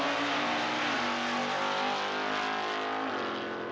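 Two drag-racing cars accelerating hard side by side down the strip, their engines running at full throttle. The engine notes drop in pitch twice, about a second in and again after three seconds, as they shift gears, and the sound fades a little near the end as the cars pull away.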